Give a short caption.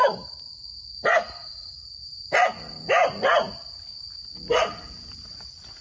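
Small dog barking repeatedly.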